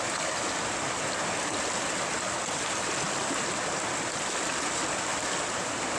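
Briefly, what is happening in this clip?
Steady rush of river white water pouring over a shallow stony rapid.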